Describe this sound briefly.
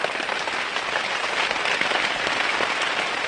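Rain falling steadily on the fabric of a hot tent.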